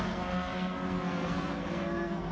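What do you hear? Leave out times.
Several racing car engines running hard on the circuit, their notes overlapping.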